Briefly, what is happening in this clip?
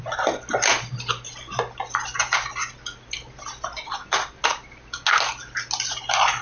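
A small cardboard box being opened by hand and its folded cardboard insert worked out: irregular crackles, scrapes and clicks of cardboard flaps and packaging. A faint steady low hum runs underneath.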